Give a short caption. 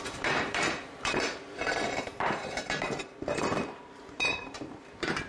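Lotos LTPDC2000D plasma cutter cutting 1/8-inch steel plate.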